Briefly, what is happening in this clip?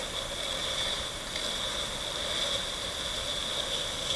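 Steady underwater noise picked up by a camera resting on a river bed: a muffled hiss of current with a constant high-pitched whine running through it, and a few faint ticks.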